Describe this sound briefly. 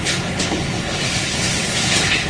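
Room tone.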